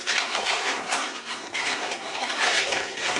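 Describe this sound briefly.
A small latex balloon being twisted by hand: a run of rubbery squeaks and rubbing as a 5-inch round balloon, inflated only a little, is divided in half and worked between the fingers.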